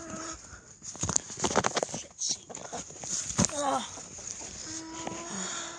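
A farm animal giving two long, level-pitched calls, about a second each, one at the start and one near the end. Between them come rustling and sharp knocks of the phone being handled, the loudest sounds.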